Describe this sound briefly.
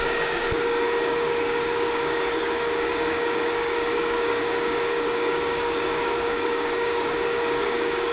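Axpert-type 3 kVA hybrid inverter running on mains while charging.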